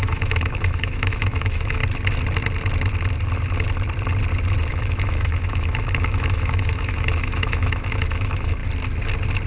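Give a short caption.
Can-Am Outlander 1000 XT-P ATV's V-twin engine running at a steady speed as the quad rides along, a deep low rumble that holds even with no revving.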